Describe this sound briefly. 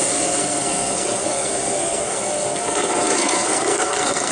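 Electric drills running, boring into a clamped hardwood knife handle.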